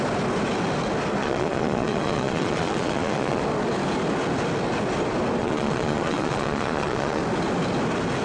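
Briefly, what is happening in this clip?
MBTA Orange Line rapid-transit train running past on the track: steady wheel-on-rail noise at an even level.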